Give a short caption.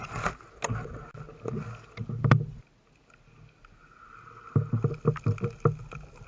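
Underwater sound from a camera housing on a spearfishing dive: water churning and rushing, with knocks and clicks from the diver and the speargun against the housing.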